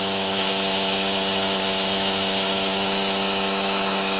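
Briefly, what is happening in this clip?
Hand-built miniature steam engine running fast and steadily: a high mechanical buzz with a steady hiss above it. It is warmed up and running without a load. Its pitch dips briefly a couple of times.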